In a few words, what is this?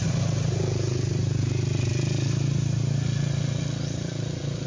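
engine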